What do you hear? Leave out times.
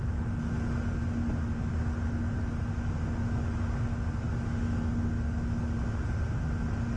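Pipistrel Sinus motorglider's engine and propeller running steadily in flight after takeoff, a constant drone with wind rushing over the wing-mounted camera's microphone.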